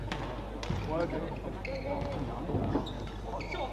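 Indistinct voices murmuring over a steady low hall hum, with a few sharp taps on the court floor.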